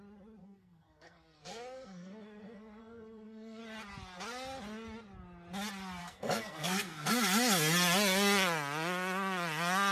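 Dirt bike engine revving up and down over and over as the rider works the throttle around the track, its pitch rising and falling every half second or so. It gets much louder and harsher about seven seconds in.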